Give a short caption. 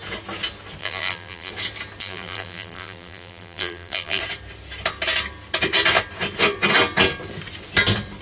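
Metal tools and parts being handled at a workbench.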